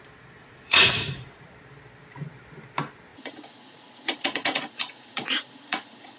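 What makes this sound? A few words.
magnet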